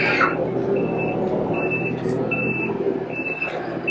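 Vehicle backup alarm beeping, a high steady beep a bit more than once a second, over the steady hum of an engine running.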